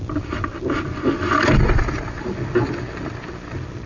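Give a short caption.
Wood duck hen scrambling and flapping inside a wooden nest box, claws scratching and wings brushing the wood.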